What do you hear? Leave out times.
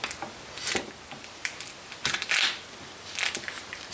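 Steel putty knife scraping and tapping against a wooden table frame as putty is pressed into cracks in the joints: an irregular run of short scrapes and clicks.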